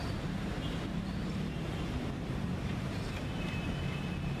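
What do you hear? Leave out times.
Small motor scooter engines idling with a steady low hum.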